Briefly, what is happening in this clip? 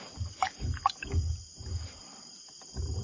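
Irregular knocks, clicks and dull thumps of fishing gear being handled in the hull of a small boat, over a faint steady high-pitched whine.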